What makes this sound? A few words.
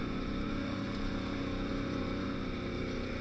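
ATV engine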